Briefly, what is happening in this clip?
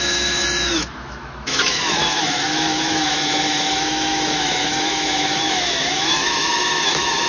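Cordless drill turning the spindle of an Orange Bat windshield-removal winder, reeling in the cutting line to cut through the windshield's urethane.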